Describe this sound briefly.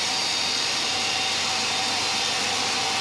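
Sawmill band saw running steadily as its blade rips lengthwise through a johar log: a continuous loud machine noise with a constant whine over hiss.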